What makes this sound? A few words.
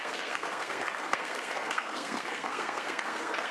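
audience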